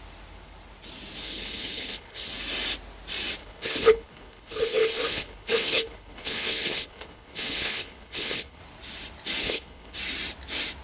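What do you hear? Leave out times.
Gravity-feed airbrush spraying paint in about twenty short hissing bursts as the trigger is pressed and released.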